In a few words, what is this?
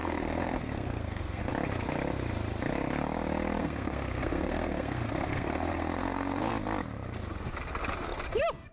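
dirt bike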